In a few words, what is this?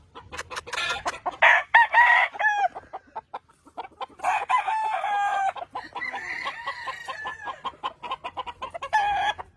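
rooster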